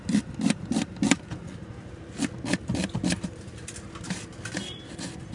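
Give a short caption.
Knife chopping onions on a metal plate: sharp, irregular clicks of the blade striking the metal, coming in runs.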